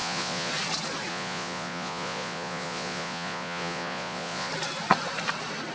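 Steady outdoor background hiss with a few faint clicks and rustles, and one sharp click about five seconds in.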